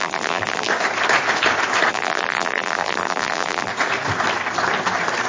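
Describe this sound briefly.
Audience applauding in a lecture hall.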